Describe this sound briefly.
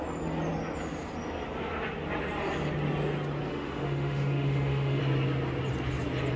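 A motor hums steadily at a low pitch.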